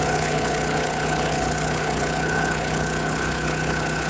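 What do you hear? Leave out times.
Small gas engine of a County Line hydraulic log splitter running steadily at working speed while logs are split.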